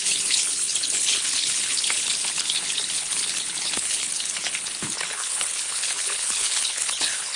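Sliced shallots and garlic frying in a generous layer of hot oil in a wok: a dense sizzle full of crackles that starts loud and eases slowly. A spatula stirs through it near the end.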